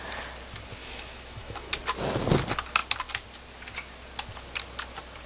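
Computer keyboard being typed on, faint irregular key clicks, as text is entered. A brief low sound about halfway through stands out above the clicks.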